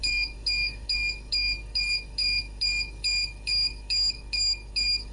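Arduino battery-capacity tester's small speaker beeping a high tone over and over, a little over two short beeps a second. It is the signal that both batteries have finished discharging.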